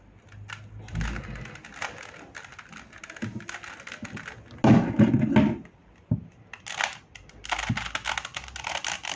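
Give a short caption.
Plastic 3x3 puzzle cubes being turned fast one-handed: dense runs of quick clicks and rattles from the layers, with a few short pauses.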